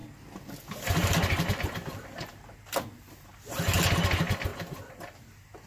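Recoil pull-start of a Kawasaki FH480V V-twin mower engine: two pulls of the starter rope, each giving about a second of fast cranking that dies away without the engine catching. A sharp click comes just before each pull.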